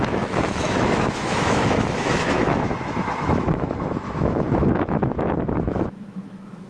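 Freight train of container wagons rolling past close by, the wheels clattering and knocking over the rails. The noise cuts off abruptly about six seconds in, leaving a faint steady hum.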